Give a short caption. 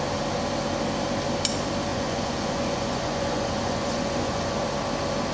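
Coal forge's air blower running with a steady hum while steel heats in the fire, with occasional light metallic clinks of tongs and bar stock.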